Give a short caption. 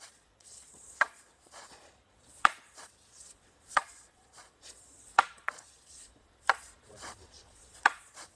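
Two long wooden staffs clacking against each other in a paired staff drill.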